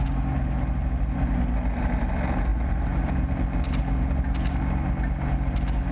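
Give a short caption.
Helicopter in flight: a steady, loud engine and rotor drone with an unchanging low pitch.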